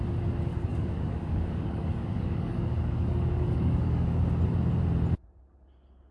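Bus engine and road noise heard from inside the cabin of a moving bus: a steady low drone with a faint hum over it. It cuts off abruptly near the end, leaving only a faint background.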